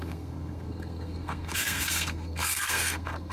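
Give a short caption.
Manual rear-door sunshade of a BMW E39 M5 being pulled up out of the door panel.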